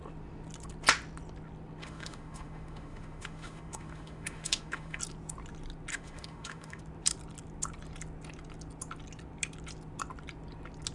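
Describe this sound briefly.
Bubble gum being chewed close to the microphone: wet smacks and clicks throughout, with a few louder snaps.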